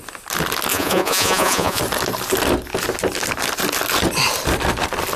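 Clear plastic bag crinkling and rustling as it is handled and searched through, with irregular quick clicks.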